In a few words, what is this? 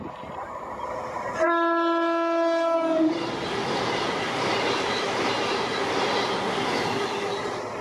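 passenger train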